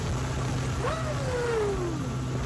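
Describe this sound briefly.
Speedboat's outboard motor running steadily at speed, with rushing wind and water.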